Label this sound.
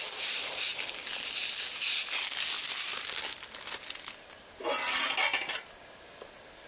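stirring pot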